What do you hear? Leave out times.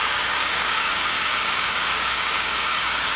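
Steady hiss of steam in the cab of a K-36 narrow-gauge steam locomotive, with no exhaust beat.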